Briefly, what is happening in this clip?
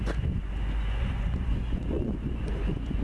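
Wind rumbling on the microphone, with an engine running nearby whose pitch wavers.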